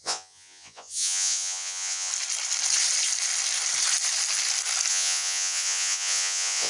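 Gram-flour-stuffed dough balls (ghathi/litti) deep-frying in hot oil in a pot, sizzling loudly and steadily. The sizzle starts suddenly about a second in, after a few sharp clinks of a utensil against the pot.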